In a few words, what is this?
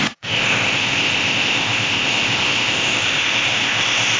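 waterfall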